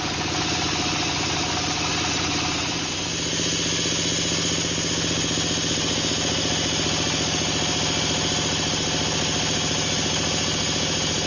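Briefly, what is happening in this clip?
Band sawmill running with a steady motor drone while its blade rips lengthwise through a log, a high hiss of sawing laid over the drone.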